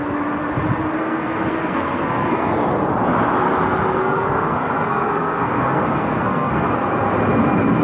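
Boeing 737's twin jet engines at take-off power as it climbs out overhead: a steady jet roar that swells about three seconds in as the aircraft passes over, then holds.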